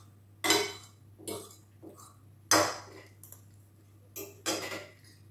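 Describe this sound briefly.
Metal spoon and fork clinking and scraping against a ceramic plate during eating, in separate irregular strokes.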